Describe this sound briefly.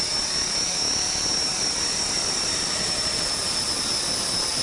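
Align T-Rex 450 V2 electric RC helicopter in flight, fitted with a five-blade main rotor and four-blade tail rotor.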